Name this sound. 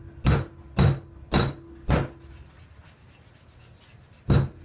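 hammer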